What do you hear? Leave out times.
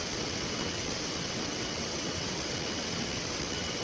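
Steady rushing noise that never changes, with a faint high chirp near 3 kHz repeating at short intervals throughout.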